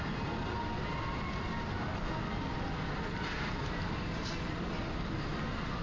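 Steady background noise of a busy indoor shopping centre, with faint voices in the mix and a couple of brief clatters in the middle.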